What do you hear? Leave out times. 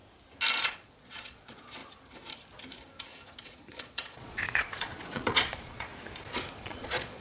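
Small metallic clicks, taps and scrapes of bolts and washers being set into a motorcycle's metal rear luggage rack and started with a hex key. There are a couple of sharper clicks early.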